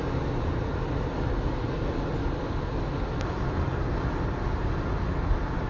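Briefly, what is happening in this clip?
Car driving steadily along the road: a low, even engine hum with tyre and road noise.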